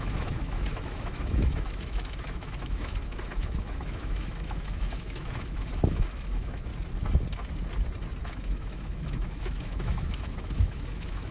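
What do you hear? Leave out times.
Rain spattering close to the microphone over a steady low rush of wind, with many scattered sharp taps of drops.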